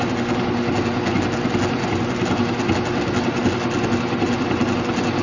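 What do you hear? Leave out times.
Milling machine running.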